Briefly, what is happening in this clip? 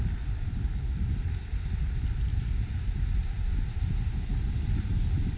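Wind buffeting the action camera's microphone, a heavy, steady rumble, with the hiss of breaking surf fainter beneath it.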